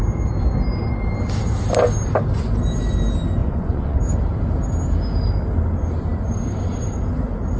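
Steady low background rumble, with two short clicks about two seconds in.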